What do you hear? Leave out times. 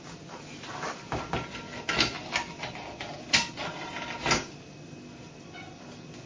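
Hand deburring of a freshly machined exhaust manifold flange: irregular light scrapes and clicks of a deburring tool along the port edges, with the metal part knocking and shifting on a steel bench.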